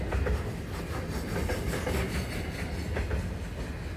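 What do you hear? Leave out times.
Container freight train's wagons rolling past at speed: a steady low rumble with repeated clacks from the wheels on the track.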